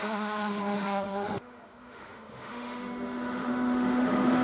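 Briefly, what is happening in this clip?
Rally car engines at high revs.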